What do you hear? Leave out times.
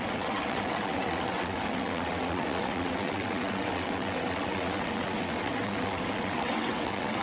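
Drag-race car engines running loudly and steadily at the starting line.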